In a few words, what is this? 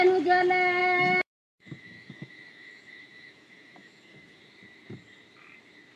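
night chorus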